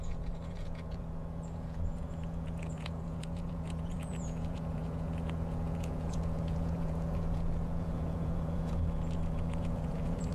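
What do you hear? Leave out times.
Steady low mechanical hum at several fixed pitches, with a grey squirrel's teeth making rapid small clicks as it gnaws and cracks peanuts.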